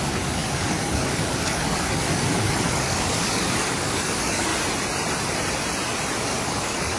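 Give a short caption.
Fast-flowing muddy floodwater rushing along a flooded road, a steady loud rush of water.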